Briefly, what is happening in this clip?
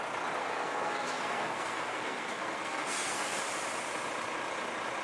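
Front-lift garbage truck's diesel engine running steadily as it pulls up and stops.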